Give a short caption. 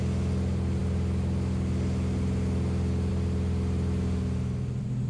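Turbocharged six-cylinder engine and propeller of a 1979 Mooney M20K, a steady drone heard inside the cabin at high power for takeoff and climb.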